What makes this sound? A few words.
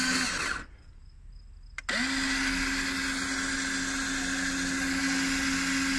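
power tool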